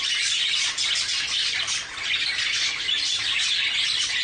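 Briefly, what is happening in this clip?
Young green parakeet calling in a rapid, almost unbroken run of short high squawks.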